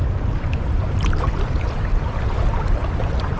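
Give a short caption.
Creek water running steadily over the streambed, with a low rumble and a few brief clicks or knocks.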